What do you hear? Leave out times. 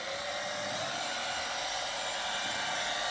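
Electric polishing machine running steadily, its pad spinning against car window glass coated in wet glass-polishing paste, with a hiss of the pad rubbing over the glass.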